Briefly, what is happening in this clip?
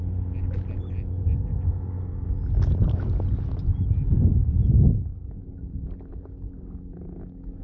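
Lake water sloshing and splashing around a float tube as it moves across choppy water.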